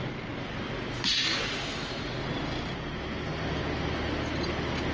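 Diesel truck running, heard as a steady rumble and road or cab noise, with one sudden sharp clack about a second in.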